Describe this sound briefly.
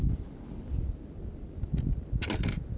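Handling noise from adjusting a small wire-and-wood trap trigger (a stripped mousetrap's dog and pan).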